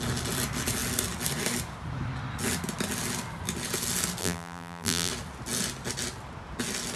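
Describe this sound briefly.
Crackling arc of a Campbell Hausfeld 115-volt stick welder burning a 1/16-inch Hobart rod, coming in uneven spurts with short breaks as the arc catches, drops out and restrikes.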